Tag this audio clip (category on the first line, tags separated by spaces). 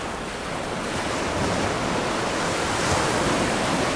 Soundscapes > Nature
Sea Sea-Water-Wave Water Wave